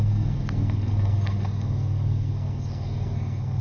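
A low, steady mechanical hum, like a running engine, slowly fading, with one sharp click about two-thirds of a second in.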